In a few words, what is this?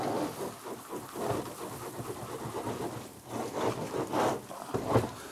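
handling noise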